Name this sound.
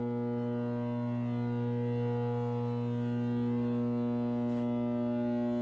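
engine room machinery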